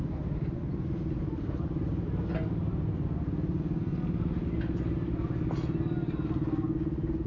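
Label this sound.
engine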